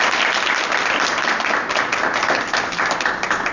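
A small group applauding with quick hand claps, thinning out toward the end.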